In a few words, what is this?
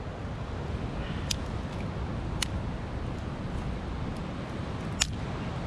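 campfire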